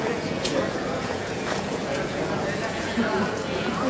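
A murmur of visitors' voices with scattered sharp, irregular clicks of hard steps on stone paving.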